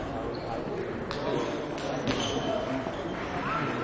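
A table tennis ball clicking as it bounces a few times between rallies, over a background of indistinct voices in the hall.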